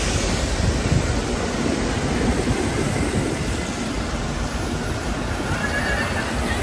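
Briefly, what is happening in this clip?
City street traffic: double-decker buses and cars running and passing on a wet road, a steady low rumble of engines and tyre noise.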